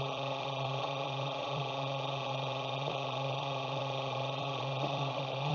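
Sport-fishing boat's engine running at low speed: a steady low drone that swells and fades in places, with a steady hiss of wind and water.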